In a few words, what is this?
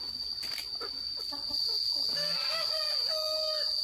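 chicken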